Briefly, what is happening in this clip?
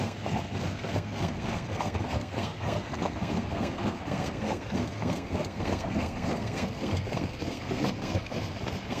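Jaw crusher running under load: a steady machine drone with a dense, continuous crackling and grinding of rock being broken between the jaw plates.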